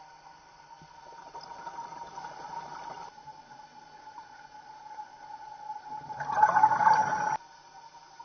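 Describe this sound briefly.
Scuba diver's exhaled bubbles rushing from the regulator in three breaths.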